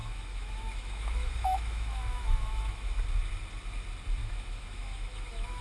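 Low, buffeting rumble of wind and road noise picked up by a GoPro mounted beside the front wheel of a slowly rolling Chevrolet, with a few faint high chirps over it.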